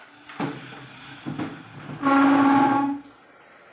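A horn sounds one steady note for about a second, the loudest sound here. Just before it there is low rumbling with a few knocks.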